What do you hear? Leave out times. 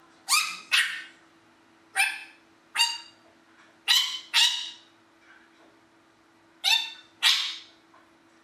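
Timneh African grey parrot giving about fifteen short, sharp, bark-like calls, many in quick pairs.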